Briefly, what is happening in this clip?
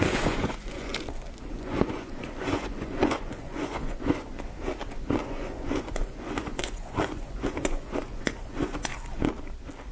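Shaved ice being bitten and chewed right at the microphone, a continuous run of loud, crisp crackling crunches.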